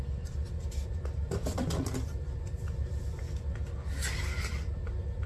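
Light clicks and taps of a plastic-and-cardboard blister pack being handled and set down, with a short crinkling rustle about four seconds in, over a low steady hum.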